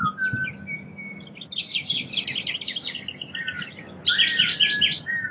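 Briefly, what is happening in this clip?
Chorus of several small birds singing and chirping, with quick trilled phrases overlapping one another and a few short lulls.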